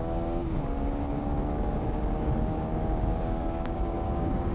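KTM Duke 390's single-cylinder engine under hard acceleration, shifting up about a second in and again near the end, with the revs climbing steadily between shifts, over heavy wind rush.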